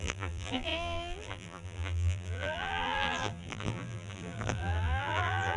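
Goats bleating: three wavering calls of about a second each, a couple of seconds apart, with a few sharp clicks between them.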